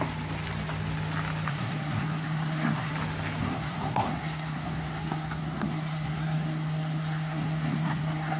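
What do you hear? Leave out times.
Nissan Cedric wagon's engine running at a low steady idle as the car creeps out of a gravel driveway.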